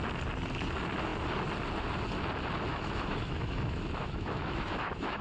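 Wind buffeting the microphone over the engine of a modified off-road 4x4 working as it climbs a steep muddy bank. A loud, steady rumble with no clear rise or fall.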